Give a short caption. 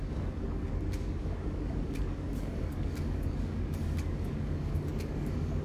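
Wind rushing over the microphone, with a loud, steady, low rumble underneath and a few faint clicks.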